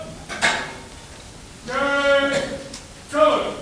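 Drill commands called out by a color guard in long, drawn-out shouts, with sharp clacks of rifles being brought up in the manual of arms.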